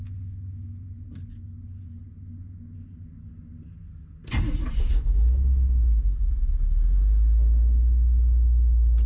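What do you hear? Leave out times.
1983 Chevy C10 truck's ignition key turned in a newly fitted lock cylinder, clicking over a steady low hum.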